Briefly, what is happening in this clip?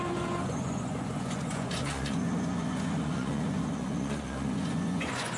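Engine of a lowered 1940s Ford pickup truck running at idle.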